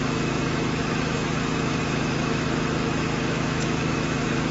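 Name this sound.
mechanical hum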